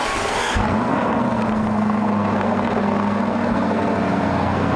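Lamborghini Urus's twin-turbo V8 starting up. It gives a loud flare in the first second, then settles into a steady idle.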